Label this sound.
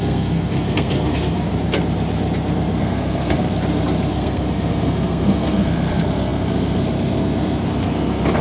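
backhoe engine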